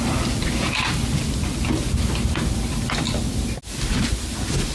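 Rubik's Cube being twisted by hand, giving a few faint, separate plastic clicks, roughly one every half second to a second. There is a brief dropout in the room noise near the end.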